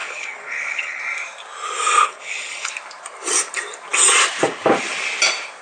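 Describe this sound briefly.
Close-miked eating: a metal fork clinking and scraping on a ceramic bowl, chewing of pasta, and heavy breathing through the nose.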